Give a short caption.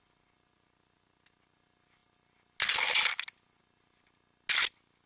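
Mountain-bike-mounted camera jolting on a rough, rocky trail.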